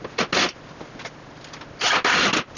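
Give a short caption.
A cordless drill driving screws through a plywood bracket into the rack's back panel, in several short bursts with quiet gaps between them.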